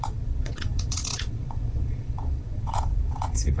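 Scattered light clicks of a computer mouse scroll wheel being turned with the Control key held, stepping the microscope's focus, with a quick run of clicks about a second in, over a low steady hum.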